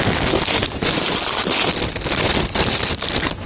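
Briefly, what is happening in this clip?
Clear polythene bag crinkling and dry paddy straw rustling in irregular bursts as a ring of straw is pushed down into the bag and pressed in, packing a layer of an oyster mushroom bed.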